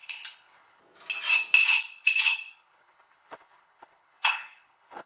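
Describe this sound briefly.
Steel spoon clinking, tapping and scraping against a small steel bowl and a steel pot as crushed garlic is spooned into the water. The clinks come in irregular clusters, with short ringing.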